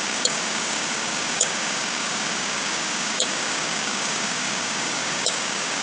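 Four faint computer-mouse button clicks at uneven intervals against near silence, made while placing loop cuts on a mesh.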